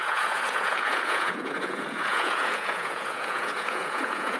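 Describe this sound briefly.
Riding noise from an e-bike moving along a dirt and gravel track: a steady rush of wind and tyre noise.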